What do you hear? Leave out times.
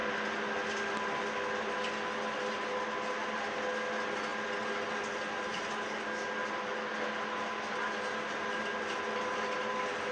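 Tateyama Tunnel Trolleybus driving through the tunnel, heard inside the cab: the steady hum of its electric drive with several held tones, over tyre and tunnel noise.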